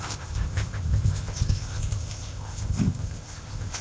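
A dog panting close by, over a steady low rumble.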